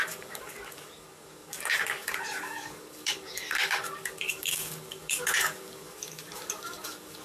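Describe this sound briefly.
Chopsticks and a spoon clinking and scraping against a ceramic bowl as sliced meat is seasoned and stirred.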